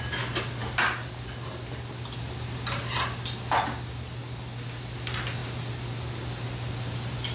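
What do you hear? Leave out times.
Food sizzling in a pan at the table, over a steady low hum, with chopsticks and dishes clicking and clinking now and then.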